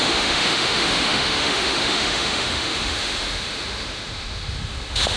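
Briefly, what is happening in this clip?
Ocean surf washing onto a sandy beach, with wind rumbling on the microphone.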